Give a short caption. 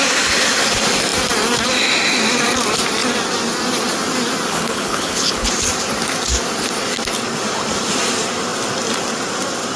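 Honey bees buzzing around an opened hive, a faint steady hum.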